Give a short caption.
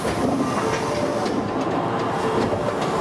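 Osaka Metro Tanimachi Line subway train standing at an underground platform, heard from behind the driver's cab: a steady hum and rumble, with a few sharp clicks and knocks.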